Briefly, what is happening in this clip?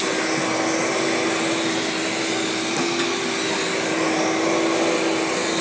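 Carpet Pro commercial upright vacuum cleaner running steadily as it is pushed over carpet, a constant motor hum with airflow noise.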